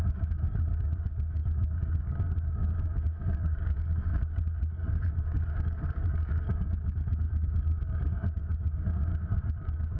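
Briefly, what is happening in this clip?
Steady wind rumble on a bicycle-mounted GoPro's microphone while riding, with road and traffic noise under it.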